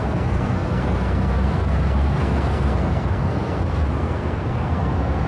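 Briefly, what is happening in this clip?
City street traffic at night: a steady wash of passing cars and other road vehicles.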